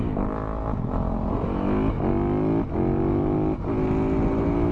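Yamaha YZ450FX four-stroke single-cylinder dirt bike engine accelerating hard through the gears. The pitch climbs and drops back at each of about four upshifts, then holds steadier near the end, with wind rushing over the helmet microphone.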